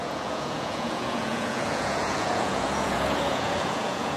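City street ambience: a steady wash of traffic and street noise, with a vehicle's low rumble swelling about one and a half seconds in and fading again about three and a half seconds in.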